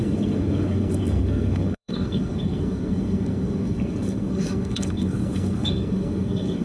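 A steady low rumble with a faint hum, over which come a few light clicks and taps of snail shells being handled and set down on banana leaves. The sound cuts out for a moment about one and a half seconds in.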